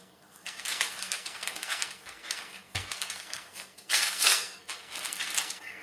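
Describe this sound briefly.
Baking parchment paper crinkling and rustling as it is handled and pressed over cookie dough.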